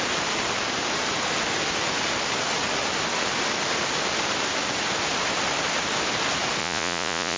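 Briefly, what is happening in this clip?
A steady, even hiss that never rises or falls, with no firework bangs or other sudden sounds.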